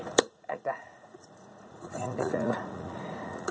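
A sharp plastic snap less than half a second in as the diffuser dome of an LED bulb comes off, followed by a couple of lighter clicks of plastic being handled.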